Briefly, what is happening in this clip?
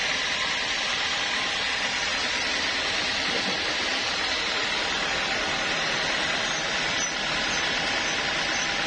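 Band sawmill running steadily as its blade saws lengthwise through a mahogany log, with an even high-pitched tone running through the machine noise.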